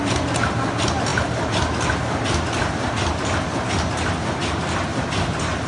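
ZSL-31 open-cam paper cup forming machine running, its cam-driven forming stations making a steady rhythmic clatter over a constant low hum.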